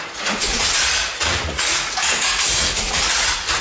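A wooden treadle-worked Jacquard hand loom weaving, making a loud din: a steady rhythm of heavy knocks and clattering thuds, roughly one to two strokes a second.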